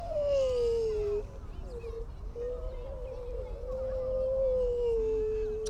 Unnamed Road, Louth, UK - grey seals ... donna nook ...
grey seals ... donna nook ... generally females and pups ... SASS ... bird calls ... pied wagtail ... skylark ... dunnock ... rock pipit ... crow ... all sorts of background noise ... sometimes you wonder if the sound is human or seal ..? amazed how vocal the females are ...